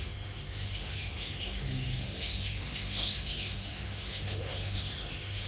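Many small birds chirping busily and overlapping, over a steady low hum.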